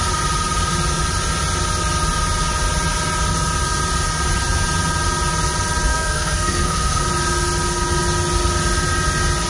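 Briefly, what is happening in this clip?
Haas UMC-500SS five-axis CNC mill drilling a copper slug with a 0.149-inch drill under spraying coolant: a steady hiss of coolant spray with a few steady high tones over it.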